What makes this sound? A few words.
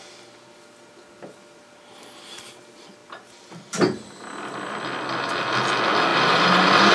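lathe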